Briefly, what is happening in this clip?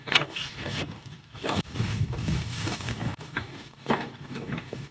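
Irregular metal clanks, knocks and rattles as scrap-steel hitch bars and a push mower deck are shifted and fitted onto a riding mower's frame.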